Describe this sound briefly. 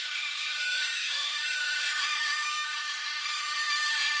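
Kohler Command Pro gasoline engine of a remote-control slope mower running steadily under load as its raised deck chews through chest-high brush, without bogging down.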